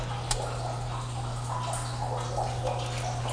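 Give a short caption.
A steady low hum under faint, scattered clicks and rustles of gloved hands handling and bundling wires with a zip tie inside a plastic riser.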